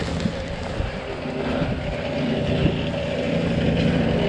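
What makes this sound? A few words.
engine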